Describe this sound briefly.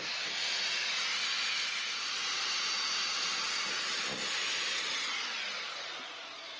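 Electric masonry drill (SDS-type hammer drill) working into concrete blockwork, running almost without a break with a steady high whine over the hammering.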